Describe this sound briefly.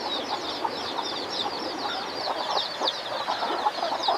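Chickens clucking.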